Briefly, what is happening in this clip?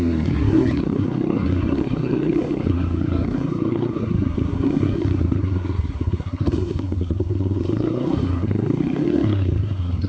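Dirt bike engine running on a rough trail, its revs rising and falling over and over as the rider works the throttle.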